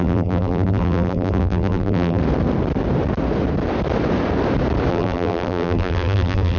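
Strong wind buffeting the microphone: a loud, steady rush of wind noise, heaviest in the low end.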